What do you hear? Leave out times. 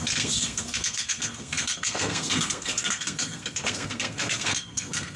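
Light horse-drawn lorry and its cart harness rattling and clinking continuously as a Clydesdale draught horse pulls it along, a steady stream of sharp clicks.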